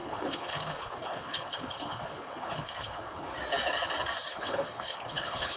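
Sea water lapping and splashing against the hull of a small outrigger boat, irregular and crackly, with a louder splash about four seconds in.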